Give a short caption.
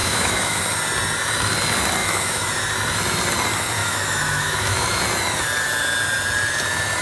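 Electric hand mixer running steadily, its beaters working thick cookie dough that has just had its flour added. The motor whine wavers a little.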